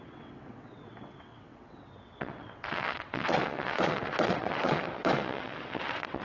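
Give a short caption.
Aerial fireworks going off.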